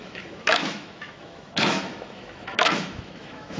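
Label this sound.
drum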